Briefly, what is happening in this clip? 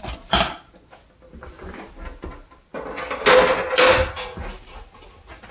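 Kitchen handling sounds as a seared chuck roast is moved onto a plastic cutting board.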